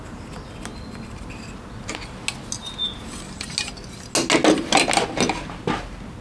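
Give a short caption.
A metal square and pencil being handled on plywood while a line is marked out.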